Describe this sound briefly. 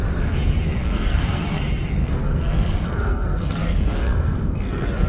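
Fishing reel being cranked to retrieve line: the gears whir in short repeated pulses with each turn of the handle, over a steady low rumble.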